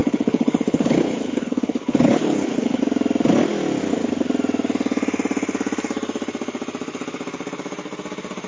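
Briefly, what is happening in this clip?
Honda XR250L's air-cooled 249 cc single-cylinder four-stroke engine on its stock exhaust.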